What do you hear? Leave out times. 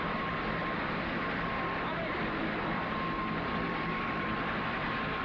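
Helicopter running steadily, a thin high whine sitting over the engine and rotor noise.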